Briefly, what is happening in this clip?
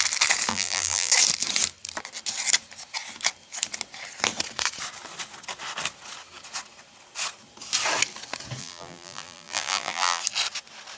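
Unboxing sounds.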